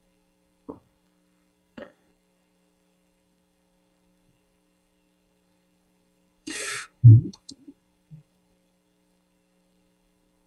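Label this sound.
microphone hum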